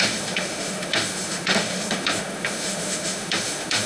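Chalk writing on a blackboard: a faint run of short, sharp chalk taps and strokes at irregular intervals, about eight in four seconds.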